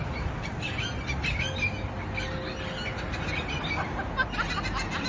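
A flock of crows calling, with many short overlapping calls, over a steady low background rumble.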